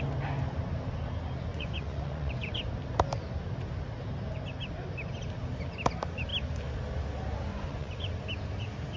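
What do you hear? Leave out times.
Ducklings peeping.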